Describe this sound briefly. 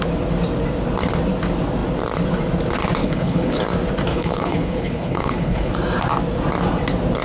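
Rusty antique screwdriver handled and turned in the hands: about fifteen short, irregular dry scrapes and clicks, over a steady low hum.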